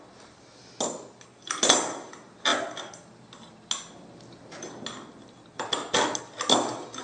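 Metal tubes and thin metal rods of a homemade portable barbecue grill clinking and rattling as the rods are slid through the tubes and the frame is fitted together. The sound is a series of separate metallic clinks, several with a brief ring.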